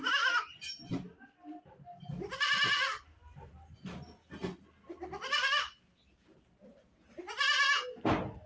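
A goat bleating four times, about every two and a half seconds, each call a short, wavering cry.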